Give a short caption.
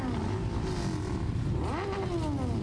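Many motorcycle engines running together.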